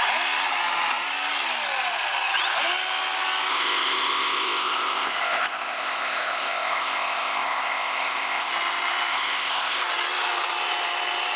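Electric chainsaw running at speed, likely cutting wood. About one and a half seconds in its pitch sags as it bogs under load, then recovers about a second later.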